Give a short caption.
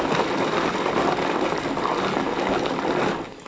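Hand-cranked manual food chopper grinding garlic and onions: a continuous whirring and chopping rattle from the crank, gears and blades in the plastic bowl.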